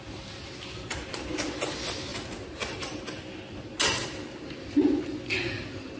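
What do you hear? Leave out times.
Repeated light clicks in quick clusters, a person making kissing sounds to a baby monkey.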